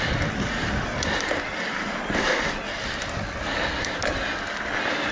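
Haibike AllMtn 3.5 e-mountain bike ridden up a dirt flow trail: tyres rolling over the ground, wind rumbling on the microphone, and scattered clicks and rattles from the bike.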